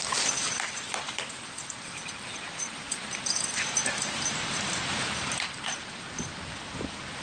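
A dog whining faintly, with a few sharp clicks and knocks near the start and again about five and a half seconds in.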